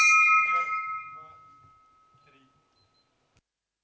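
A single stroke of a hippodrome's finish bell, marking the leader crossing the line in a harness race. It rings clearly and fades away over about three seconds.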